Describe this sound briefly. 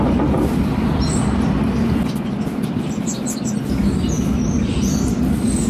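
Chewing and mouth sounds from someone eating a burger, with a few brief, faint high bird chirps over steady low background noise.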